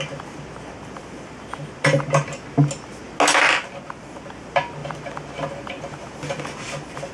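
Metal clinks and knocks as the drill press's toothed steel rack and collar are handled and fitted on the column: a few light clinks about one and a half seconds in, a louder metallic scrape-and-rattle lasting about half a second a little later, then a single sharp click.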